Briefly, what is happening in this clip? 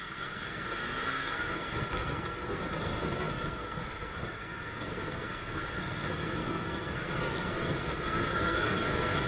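Motorcycle engine running quietly.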